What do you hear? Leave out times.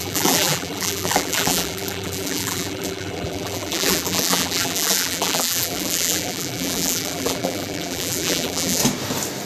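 A knife cutting packing tape and cardboard on a shipping box, with irregular scrapes and short rips of tape and card.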